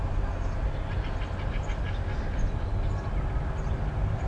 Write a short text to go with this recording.
listening to the city through open window of residency house